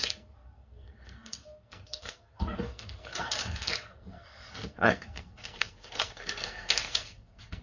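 Rummaging through craft supplies: a run of small clicks and rustles from packets and card pieces being handled, with a couple of mumbled words.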